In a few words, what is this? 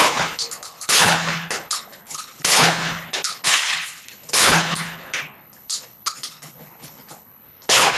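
shotgun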